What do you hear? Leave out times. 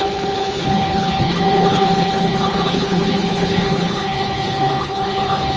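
Steady mechanical drone of running machine-shop machinery, holding several constant tones with a low hum underneath.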